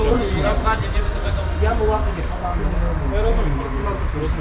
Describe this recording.
standing next to a tall apartment building. a party taking place in one of the apartments. young people talking on the balcony. (sony d50)